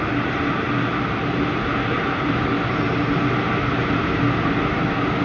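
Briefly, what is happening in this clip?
An engine running steadily with a low hum, slowly growing a little louder.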